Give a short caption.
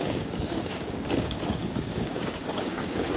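Small wheels of a folding hand trolley rattling steadily over tarmac as it is pulled along.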